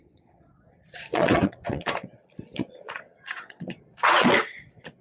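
Two loud, short thuds, one about one and a half seconds in and one past four seconds, with scattered small clicks and knocks between them: handling noise of work on an aluminium ladder.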